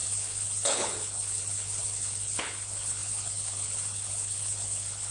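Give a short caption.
Minced meat simmering in its masala in a steel pot, a steady sizzling hiss over a low steady hum.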